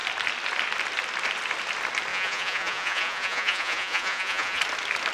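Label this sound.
audience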